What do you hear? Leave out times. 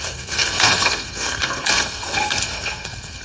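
A few sharp wooden knocks of a bolo knife striking bamboo.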